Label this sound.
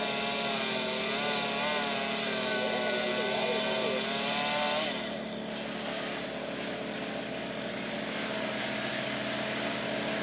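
chainsaw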